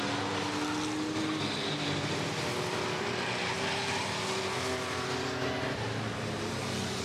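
Several race pickup truck engines running together as the field laps the track, their pitches drifting up and down as trucks come and go.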